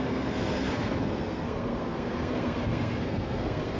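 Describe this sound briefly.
A car driving: steady road and wind noise with a faint, steady low hum underneath.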